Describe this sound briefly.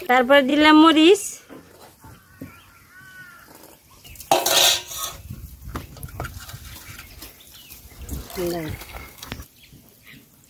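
Women's voices in short bursts.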